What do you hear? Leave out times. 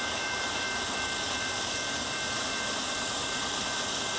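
Long freight train of intermodal and autorack cars rolling past: a steady rumble and rush of steel wheels on rail, with a thin steady high tone over it.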